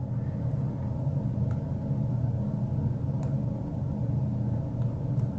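A few faint, scattered clicks of a hook pick working the pin stack of a brass padlock held under tension in a false set, over a steady low hum.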